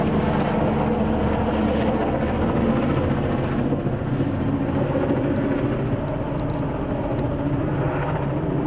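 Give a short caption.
Sikorsky S-92A helicopter flying low overhead, its four-blade main rotor and twin turboshaft engines giving a loud, steady drone.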